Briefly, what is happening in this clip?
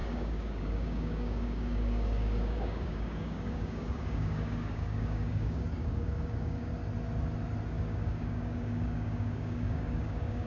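Sumitomo SH210-6 hydraulic excavator's diesel engine running steadily under working load while loading a dump truck.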